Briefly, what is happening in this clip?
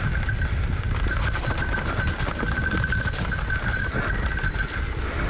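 Mountain bike ridden fast over a rough dirt trail: dense tyre rumble and rattling of the bike and camera mount, with a steady high whine throughout.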